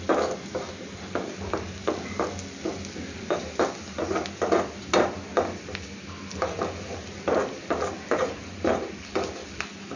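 Chopped garlic and green chillies sizzling in hot oil in a karahi, with a spatula scraping and stirring in short, irregular strokes about once or twice a second. The garlic has turned a light golden colour and is almost fried, ready to be poured into dal as its tempering.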